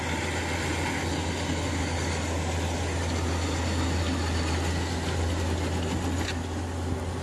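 Kubota DC-105X combine harvester's diesel engine running steadily under load with the cutting and threshing gear at work as it harvests standing rice, a constant low hum under an even mechanical clatter.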